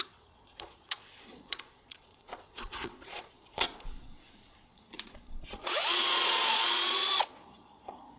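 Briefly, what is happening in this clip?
Woodworking at a bench: knocks and clicks of hand tools, a hand-cranked eggbeater drill boring into a wooden blank.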